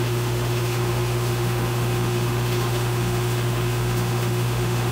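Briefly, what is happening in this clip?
Aquarium filter running: a steady trickle of water with a constant low hum underneath.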